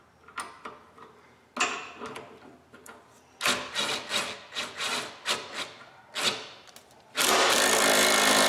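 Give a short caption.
Sharp metal clicks and rattles as a bearing puller is fitted to a wheel hub.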